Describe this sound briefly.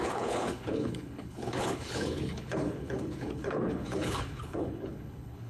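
Firefighter turnout gear and breathing-apparatus air cylinders scuffing, rubbing and knocking against the floor and the metal stairs as a downed firefighter on a rescue litter is hauled backward to the foot of the stairs.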